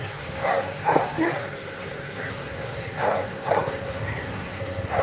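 Golden retriever puppy barking: short, high barks in pairs, a pair about every two seconds, over a faint steady hum.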